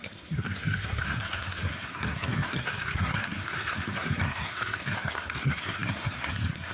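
Bicycle being ridden along a forest track: tyres crunching and rattling over the ground with many small clicks, over a low rumble.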